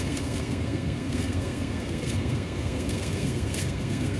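Steady low road and engine rumble inside a pickup truck's cabin while driving, with a few faint clicks.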